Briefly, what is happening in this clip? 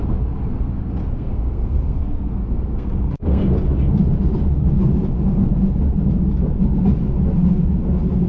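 Passenger train running, heard from inside the carriage: a steady low rumble of wheels on track with faint scattered clicks.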